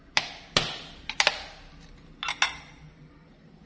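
A metal spoon clinking against a glass mixing bowl while sesame oil is added to a marinade: about seven sharp clinks, each ringing briefly, in three small groups.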